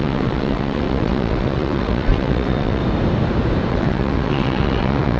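Steady city traffic rumble, with one brief low thump about two seconds in.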